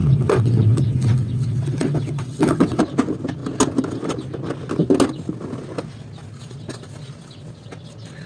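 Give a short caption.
RAAD plastic slotted wiring-duct covers being pressed onto their ducts by hand: faint, scattered clicks and snaps as the lids catch on the duct fingers, several in quick succession at times.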